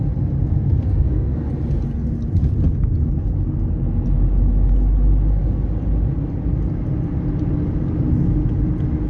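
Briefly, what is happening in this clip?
Car being driven along the road, heard from inside the cabin: steady engine and tyre rumble.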